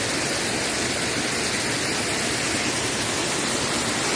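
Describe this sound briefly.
Mountain stream rushing and splashing over rocks in a steady, full rush of water.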